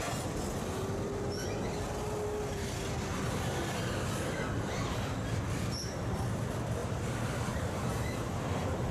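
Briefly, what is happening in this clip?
CSX intermodal freight train's cars rolling across a steel girder bridge overhead: a loud, steady rumble and rattle of wheels on rail.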